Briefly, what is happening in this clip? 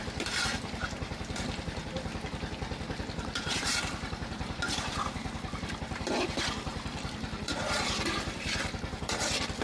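A long metal spoon scraping and knocking against an aluminium pot as a thick curry is stirred, with the food sizzling steadily underneath.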